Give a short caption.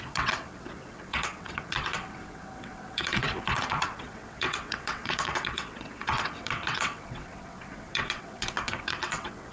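Typing on a computer keyboard: fast runs of key clicks broken by short pauses.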